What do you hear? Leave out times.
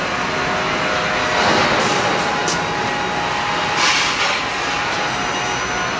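Sawmill line running: powered roller conveyor tables carrying sawn timber cants, a steady loud mechanical clatter and rumble with a few sharp knocks.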